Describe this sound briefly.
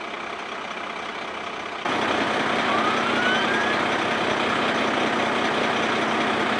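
Vehicles running at a roadside.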